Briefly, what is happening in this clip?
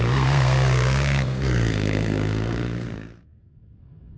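Youth dirt bikes racing past on a motocross track, their engines revving up and down through the gears.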